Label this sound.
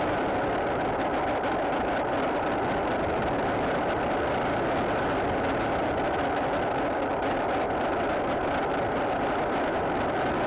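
motorcycle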